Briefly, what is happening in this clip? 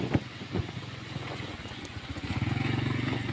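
Small underbone motorcycle passing close by at low speed.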